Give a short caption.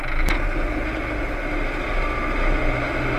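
Toyota Land Cruiser KDJ125's 3.0-litre turbodiesel engine running at low speed as the vehicle crawls along a rough dirt track.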